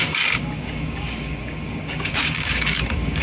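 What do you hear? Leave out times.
Cash register drawer being counted by hand: coins clinking and rattling in irregular clusters as they are picked through in the till's coin tray.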